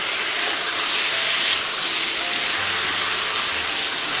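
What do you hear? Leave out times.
Beef, king oyster mushroom and green pepper stir-frying in a hot wok: a steady sizzle.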